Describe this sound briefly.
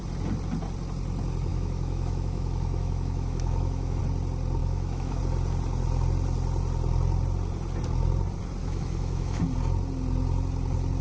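JCB 3DX backhoe loader's diesel engine running steadily while its hydraulic backhoe arm digs wet sand and water.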